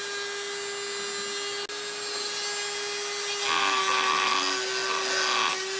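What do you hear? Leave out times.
Small handheld rotary tool cutting into the wood and filler of a rifle stock.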